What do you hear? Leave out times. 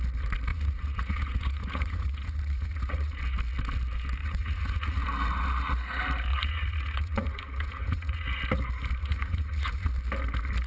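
Mountain bike rolling fast down a rough track, heard through a bike-mounted camera: a steady heavy rumble of wind on the microphone and vibration, with constant small rattles and knocks from the bumpy ground.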